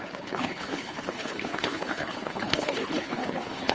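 Running shoes slapping on a concrete road as many runners pass, a patter of irregular light footfalls, with faint voices in the background.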